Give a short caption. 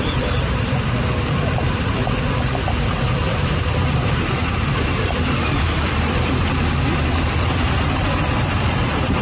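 Engine of a Roshel armoured vehicle idling steadily close by.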